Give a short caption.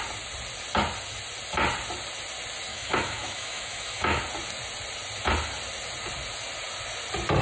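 Garlic and garlic stems sizzling in oil in a pan, a steady hiss.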